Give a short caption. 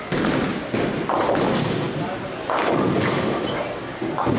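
Bowling alley din: indistinct chatter of voices with repeated thuds and crashes of balls hitting lanes and pins.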